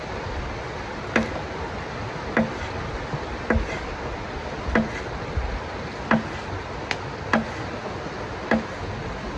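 A series of sharp, short clicks, about one every second or so, as a small knife blade is worked against something held in the hands over a hard tabletop.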